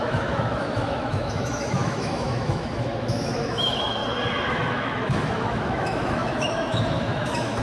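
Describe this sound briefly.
Light volleyball being played in an echoing sports hall: the light ball struck by hands a few times.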